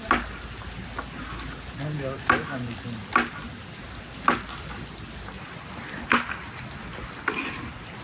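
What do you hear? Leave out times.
Kitchen knife cutting quince on a wooden cutting board: sharp, separate knocks each time the blade meets the board, about seven of them at uneven intervals.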